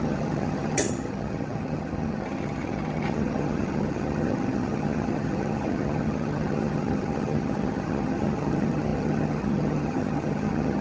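Newmed Kronos S tabletop steam autoclave running with a steady mechanical hum. A sharp click comes about half a second in, a fainter click a couple of seconds later, and a short low thump near the end.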